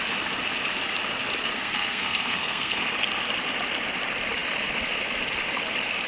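A small woodland brook running and splashing over mossy rocks: a steady rushing of water. A single sharp click near the end.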